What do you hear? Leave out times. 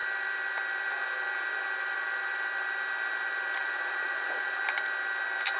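Steady background hiss with a constant high-pitched electrical whine, and a few light clicks and taps from small parts being handled on the workbench.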